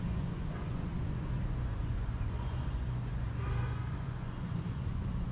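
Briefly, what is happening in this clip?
Steady low rumble of road traffic with vehicle horns honking.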